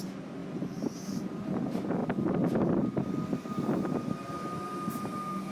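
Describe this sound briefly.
Electric suburban train standing at a platform with a steady hum.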